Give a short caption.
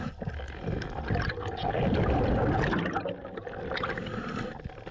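Underwater sound at a spearfisher's camera.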